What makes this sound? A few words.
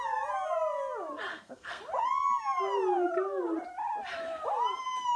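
puppy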